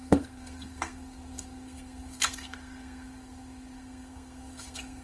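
A few sharp clicks and light knocks as the VCR's power supply board is handled and set back into the chassis. The loudest click comes about a third of a second in, with smaller ones scattered after, over a faint steady hum.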